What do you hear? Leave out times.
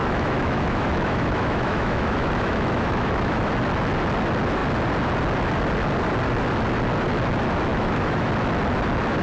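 Loud, steady wind roar on the microphone mixed with road and engine drone from a vehicle travelling at highway speed.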